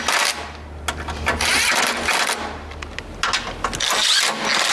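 Cordless Ridgid power driver with a 10 mm socket running in several short bursts, tightening hex-head screws into a metal bracket.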